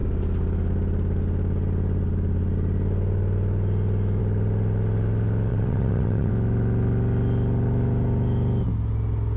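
A 1982 Chevrolet Camaro's engine and header exhaust heard from the driver's seat while the car is under way. The engine pulls steadily with its pitch slowly rising for several seconds, then falls suddenly near the end.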